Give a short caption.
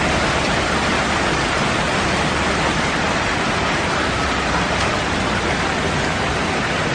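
Heavy rain pouring down on the street and pavement, a steady even hiss of downpour.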